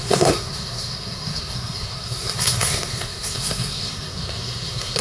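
Plastic bubble wrap being swiped across wet acrylic paint on a canvas: a few faint crinkles and sharp clicks, about four in all, with quiet between.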